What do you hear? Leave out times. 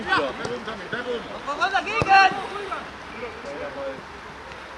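Footballers' shouts and calls on the pitch, in short bursts of voice over a steady outdoor hiss.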